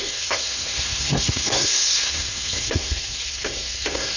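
Cut vegetables frying in olive oil and chicken drippings in a pan, sizzling steadily, with a few light knocks of a utensil against the pan.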